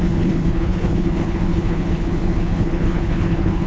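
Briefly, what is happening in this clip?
SU42 diesel locomotive's engine idling steadily, a low even drone.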